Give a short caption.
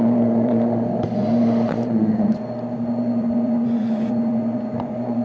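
Shark upright vacuum cleaner running steadily with a loud motor hum.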